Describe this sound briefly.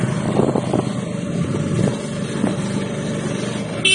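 Motorcycle engine running steadily while riding, with wind buffeting the phone microphone.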